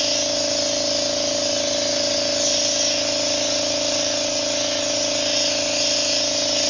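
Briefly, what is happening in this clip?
Airbrush spraying paint with a steady hiss over the hum of its small air compressor.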